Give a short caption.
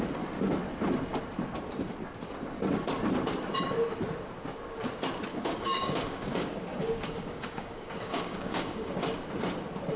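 Train carriages rolling past on the track, wheels clicking and clacking over rail joints and points in a repeating rhythm.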